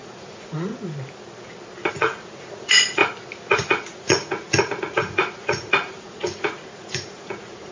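A fork clinking and scraping against a plate while pasta is eaten: an irregular run of sharp clinks from about one and a half seconds in to near the end.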